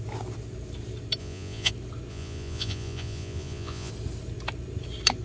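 Heavy-duty ratcheting PVC pipe cutter clicking as its handles are worked to bite through corrugated plastic pond hose: a few separate sharp clicks at uneven intervals over a steady low hum.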